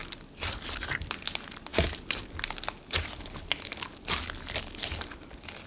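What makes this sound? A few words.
slime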